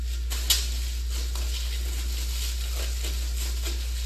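Light crinkling and small clicks of plastic packaging being handled, with one sharper click a little under a second in, over a steady low hum.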